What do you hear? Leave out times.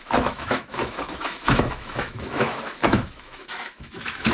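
Irregular knocks and thunks with crinkling rustles as foil-faced bubble insulation is pulled back and handled against wooden framing while electrical wire is run behind it.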